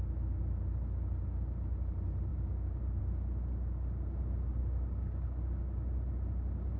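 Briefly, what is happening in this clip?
Steady low drone of a conventional truck's engine and road noise, heard from inside the cab while cruising at a constant speed.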